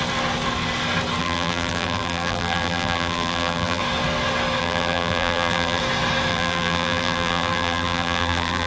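Blackstone propane pizza oven running: the steady noise of the gas burner with a constant hum from the motor that turns the stone.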